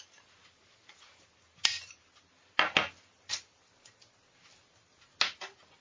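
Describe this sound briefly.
Pastry brush clinking and knocking against a clay bowl and the baking tray while egg-yolk and yogurt glaze is brushed onto pide dough.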